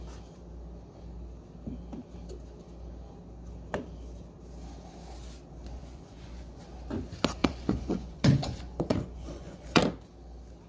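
Wooden baseboard trim being pulled away from the wall and moved onto the floor: a quick run of knocks and clatters over about three seconds, the two loudest near the end, over a steady low hum.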